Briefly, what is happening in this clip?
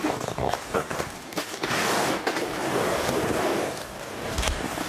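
Large corrugated cardboard shipping box being lifted, shifted and packed away.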